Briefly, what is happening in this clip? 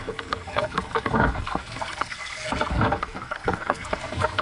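Water splashing and slapping against the hull of a small aqu@muse sailing dinghy under way, with irregular thumps as small waves hit the hull.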